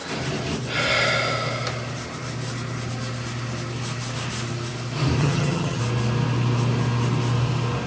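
A laundry machine starts up with a steady low hum, which gets louder about five seconds in. A colored pencil scratches on newsprint over it.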